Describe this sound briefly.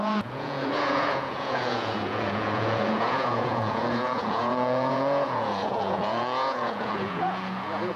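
Rally car engines at full throttle, revving up and falling back again and again through gear changes as the cars drive the stage.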